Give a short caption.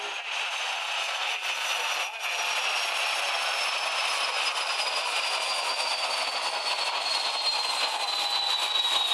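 Volkswagen Jetta with a 2.0-litre 6A engine on a rolling road, run up under full load.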